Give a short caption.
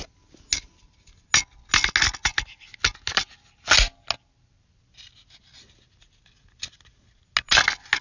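Handgun magazine loading: a series of sharp metallic clicks and short rattles, each one separate.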